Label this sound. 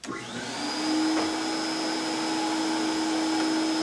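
vacuum motor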